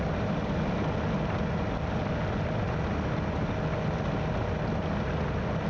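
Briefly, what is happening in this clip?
Steady drone of an Airwolf powered parachute's engine and propeller in cruise flight, mixed with wind rushing past the camera.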